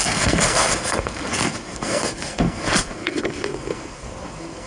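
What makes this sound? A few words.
plastic packaging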